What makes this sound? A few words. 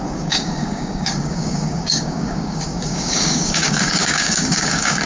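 plastic bag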